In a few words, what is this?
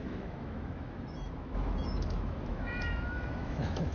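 cat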